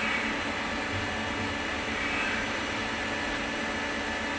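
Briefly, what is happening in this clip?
Steady hum and hiss of a powered-up CNC lathe standing with its spindle stopped.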